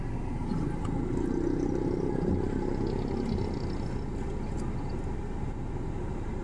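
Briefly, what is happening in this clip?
Car driving along an expressway.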